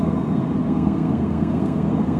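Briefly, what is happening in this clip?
Running sound inside a JR Central 313 series 300-subseries electric train under way: a steady rumble of wheels on rail, with faint motor and inverter tones that rise slowly in pitch as the train gathers speed.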